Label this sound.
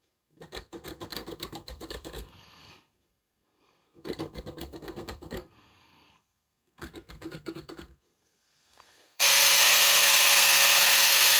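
scriber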